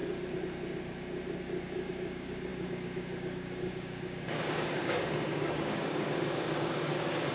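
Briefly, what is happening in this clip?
Steady mechanical hum of a running machine, holding several even tones.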